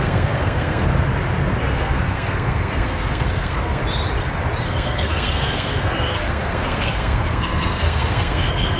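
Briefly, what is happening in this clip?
Several birds chirping and singing at dawn over a steady low rumble of background noise.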